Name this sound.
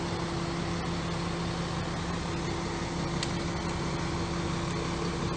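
diesel engine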